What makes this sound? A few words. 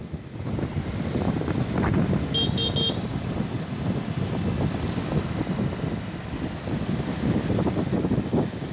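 motorbike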